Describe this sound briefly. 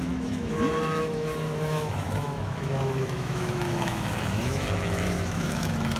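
Race car engines on the track, revving up and falling away again and again as several cars accelerate, change gear and pass.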